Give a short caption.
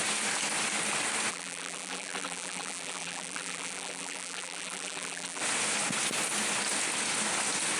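Steady rain falling on a paved street, a continuous hiss peppered with close drops ticking.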